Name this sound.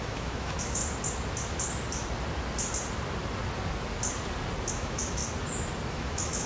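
animal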